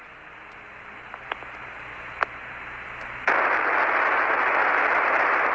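Apollo air-to-ground radio static between transmissions, on a weak link while the crew hunt for an antenna that holds lock. The hiss slowly swells, with a few faint clicks, then jumps louder about three and a half seconds in. It ends with a brief high beep, the Quindar tone that opens Houston's next call.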